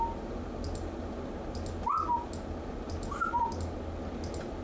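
A man whistling short two-note phrases to himself, a rising note dropping to a lower one, three times: near the start, about two seconds in and about three and a half seconds in. Faint light clicks run underneath.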